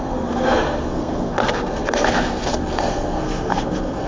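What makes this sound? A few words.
paper wrapper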